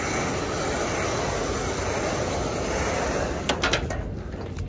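Steady rushing of wind on the microphone. About three and a half seconds in come a few quick sharp knocks of metal, after which the rushing drops away.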